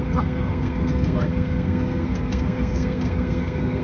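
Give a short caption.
Steady cabin noise inside a Boeing 737-900 being pushed back from the gate.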